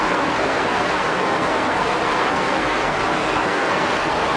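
Twin jet engines of a carrier fighter jet running at high power on the catapult before launch: a loud, steady rush of noise that cuts in suddenly at the start and holds level.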